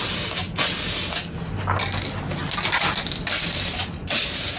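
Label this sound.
spray can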